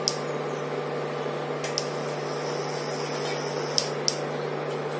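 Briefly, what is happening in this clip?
Induction cooktop running, a steady electrical hum with its cooling fan. A dozen or so sharp clicks are scattered through it.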